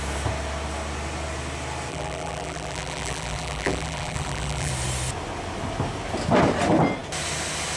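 Steady low hum of sawmill machinery with a hiss over it, changing in character a couple of times. A brief, louder rough noise comes about six and a half seconds in.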